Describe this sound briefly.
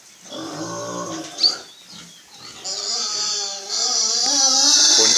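Farm animals calling.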